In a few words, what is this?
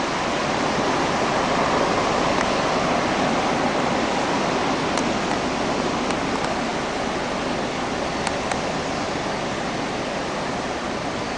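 surf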